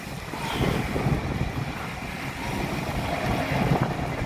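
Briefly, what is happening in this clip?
Wind buffeting the microphone, a low rumble that rises and falls in gusts.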